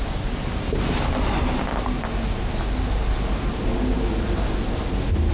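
Marker pen writing on a whiteboard in short, irregular strokes.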